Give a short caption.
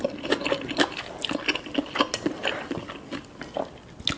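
Close-up eating sounds of a person chewing and slurping instant noodles in spicy Korean stew, with wet smacking clicks throughout.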